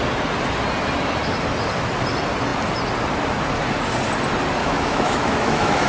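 Steady city street traffic noise: a general hum of passing cars, cutting off abruptly near the end.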